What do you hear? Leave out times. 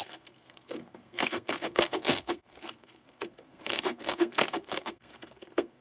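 Hands squishing and stretching slime.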